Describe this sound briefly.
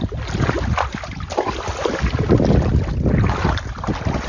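Shallow muddy water sloshing and splashing as a child wades through it and pushes a large metal pot along the surface, with some wind noise on the microphone.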